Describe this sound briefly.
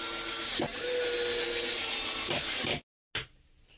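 Clatter and knocks of wooden and metal machine parts being handled.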